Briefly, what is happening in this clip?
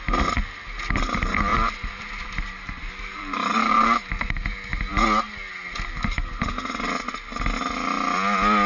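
Motocross dirt bike engine revving up and down as it is ridden over a dirt track, heard from the bike's onboard camera. The pitch climbs under throttle and drops off several times.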